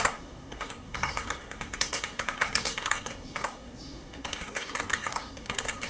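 Computer keyboard typing in quick runs of keystrokes with short pauses between them. One sharp, louder key press comes just after the start.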